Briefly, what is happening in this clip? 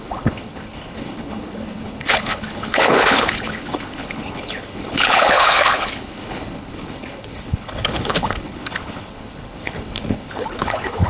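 Shallow water splashing and sloshing in short bursts.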